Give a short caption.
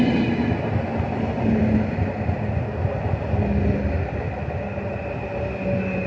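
PKP Intercity ED160 Stadler FLIRT electric multiple unit running past along the platform, its wheels and running gear rumbling steadily.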